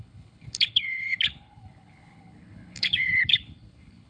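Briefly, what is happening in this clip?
Caged tailorbird calling.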